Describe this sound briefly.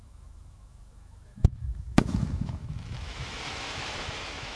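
Aerial firework shells bursting.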